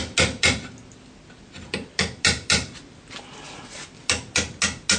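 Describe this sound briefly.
Hammer striking a flat steel bar to drive the tightly packed secondary coil out of a microwave oven transformer's core.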